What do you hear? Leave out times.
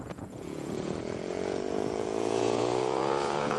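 Dodge pickup truck's engine revving up under hard acceleration.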